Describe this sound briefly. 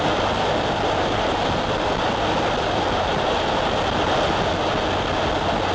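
Motorcycle cruising at steady road speed: a steady engine drone mixed with the rush of wind and road noise on the bike-mounted camera's microphone.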